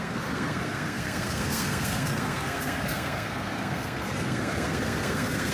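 Steady road-traffic noise: cars and trucks passing on a busy road, a continuous rumble of engines and tyres that grows a little louder in the second half.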